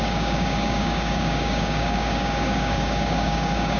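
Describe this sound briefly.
Steady, unchanging jet-aircraft whine and hum from a parked Boeing 737-800, with a constant high tone over a low rumble.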